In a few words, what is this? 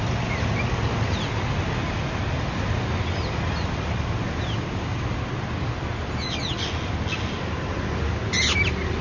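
parakeet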